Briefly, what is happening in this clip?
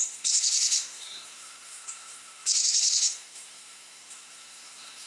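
Small forest songbirds calling faintly.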